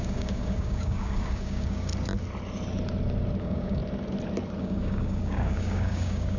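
Charter fishing boat's engine running steadily, a low even hum, with a few sharp clicks on top, the loudest about two seconds in.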